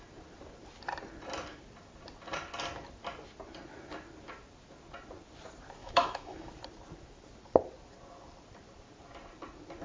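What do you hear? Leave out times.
Scattered metallic clicks, clinks and knocks as axle hardware is handled by hand on an electric unicycle's hub-motor wheel, with short bursts of clattering in between.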